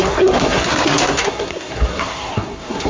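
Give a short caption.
Domestic pigeons cooing in a small wooden loft.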